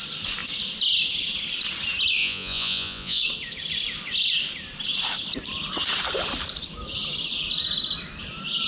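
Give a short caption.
Insects calling in a steady high trill.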